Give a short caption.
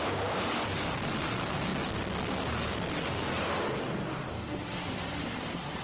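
Fighter jet engines at full power with afterburner during a night catapult launch from an aircraft carrier deck.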